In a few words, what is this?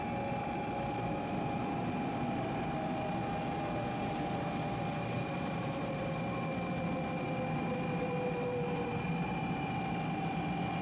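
train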